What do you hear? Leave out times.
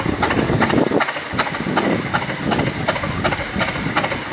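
Class 50 diesel locomotive's English Electric 16CSVT V16 engine idling with a steady rapid clatter just after a cold start, its note swelling several times.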